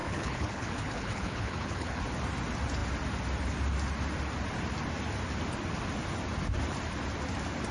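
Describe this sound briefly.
Heavy rain falling, a steady dense hiss of downpour.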